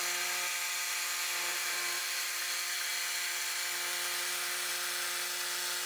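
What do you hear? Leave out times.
Portable band sawmill's gasoline engine running with the band blade cutting along a log.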